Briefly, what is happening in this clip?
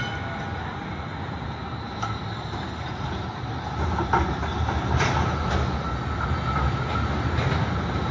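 Melbourne B-class tram coming into a stop close by: steel wheels rumbling on the track.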